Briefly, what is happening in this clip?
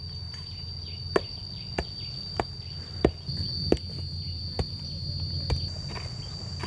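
Insects keep up a steady high-pitched drone with pulsing chirps. Over it come scattered sharp knocks.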